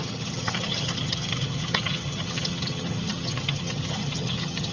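Oven-roasted beef bones and short ribs sizzling on a baking sheet just out of a 450-degree oven, a steady crackle of many small pops from the hot fat and juices, over a steady low hum.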